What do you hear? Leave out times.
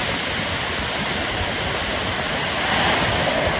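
Ocean surf breaking and washing up a cobble and pebble beach, the noise swelling and ebbing with each wave.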